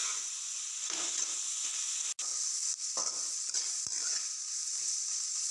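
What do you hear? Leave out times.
Chopped onions and green chillies sizzling in hot groundnut oil in a kadai, with a spatula scraping them around the pan in repeated strokes as the onions wilt.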